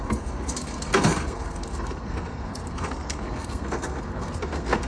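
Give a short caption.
A boat's motor running with a steady low rumble, with scattered knocks and clatters from the hull and fittings.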